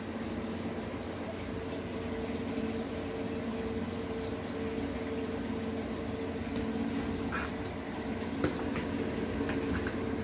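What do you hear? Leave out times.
Home aquarium running: steady bubbling and trickling water from the air bubbler, over a steady low hum.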